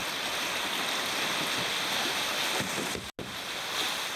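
Sea water washing and surging against the rocks of a sea-cave entrance, with kayak paddle strokes splashing and wind buffeting the microphone. The sound cuts out for an instant about three seconds in.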